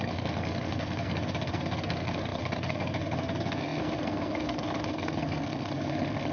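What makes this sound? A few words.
race car engine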